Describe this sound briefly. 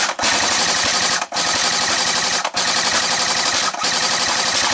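S&T Tavor TAR-21 airsoft electric gun (AEG) on a 7.4 V LiPo battery firing full-auto.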